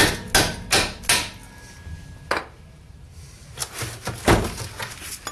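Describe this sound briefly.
Hammer driving a chisel against the steel outer sleeve of a Chevy Aveo rear axle bushing, folding it inward to free it from the trailing-arm bore.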